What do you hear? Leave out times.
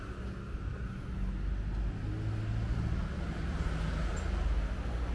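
Street traffic: motor vehicle engines running nearby, a steady low hum with city street noise around it.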